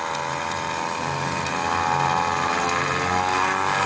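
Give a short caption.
Hall-sensor-switched pulse motor, a magnet rotor spinning on a steel shaft over a bifilar coil, humming as it speeds up.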